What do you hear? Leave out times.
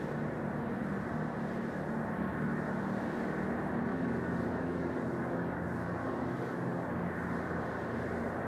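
Dark ambient drone: a steady, muffled wash of rumbling noise with low sustained tones that fade in and out.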